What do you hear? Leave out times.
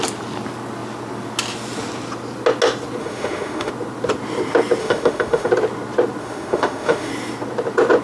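Screwdriver backing out the metal screws that hold the stand base of an all-in-one PC: a string of sharp clicks and light ticks as the driver turns, slips on the screw heads and the screws come loose.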